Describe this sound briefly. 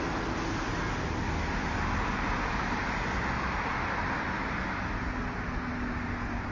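Motorboat engine running under way.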